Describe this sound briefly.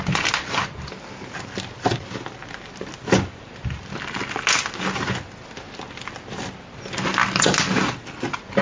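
Hands kneading, pressing and stretching thick slime mixed with small beads, giving irregular sticky crackles and pops in clusters.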